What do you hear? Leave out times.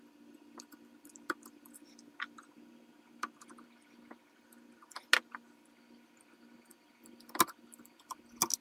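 Hand chisel paring thin shavings from a wooden rifle handguard: irregular small clicks and scrapes as the edge bites and the chips break off, a few sharper ones spread through, over a steady low hum.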